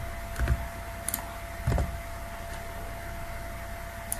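A handful of scattered, faint clicks of a computer keyboard and mouse being worked at a desk, over a faint steady hum.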